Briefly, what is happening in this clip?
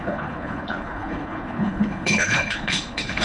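Metal spoon clinking against a tall drinking glass while stirring coffee.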